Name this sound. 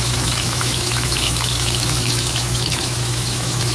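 frying onions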